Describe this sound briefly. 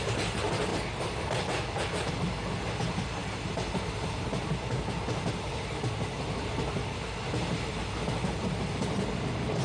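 Passenger train running along the track, heard from inside the carriage at an open window: a steady rumble with irregular clacks of the wheels over rail joints.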